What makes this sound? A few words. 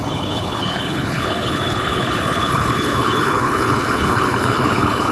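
traffic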